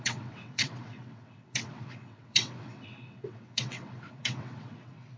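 Chewing crisp raw vegetables in a lettuce wrap with carrot and green pepper strips: faint, sharp mouth crunches and clicks at uneven intervals, about nine of them.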